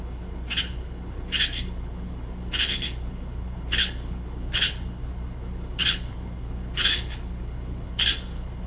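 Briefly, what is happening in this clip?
Young male Pacific treefrog (Pseudacris regilla) calling.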